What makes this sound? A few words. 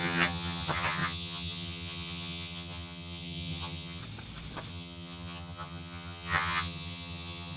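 rag wiping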